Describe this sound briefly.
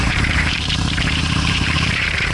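Motorcycle engine running under way, its note rising and falling with the throttle through a series of bends, over a steady rush of wind and road noise.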